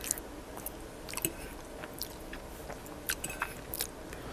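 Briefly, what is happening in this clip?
Close-miked chewing of poutine made with shoestring fries that came out soft rather than crispy, with small wet mouth clicks scattered throughout.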